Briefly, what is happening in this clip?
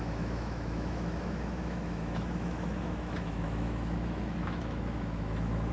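Diesel engine of a JCB 3DX backhoe loader running steadily under load while the backhoe digs.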